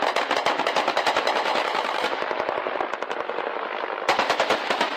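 Sustained automatic gunfire in a firefight: rapid shots running together without a pause. A fresh, sharper stream of fire starts about four seconds in.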